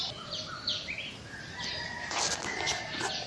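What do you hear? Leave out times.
Small birds chirping in the background, many short high calls throughout. A few brief rustles cut across them.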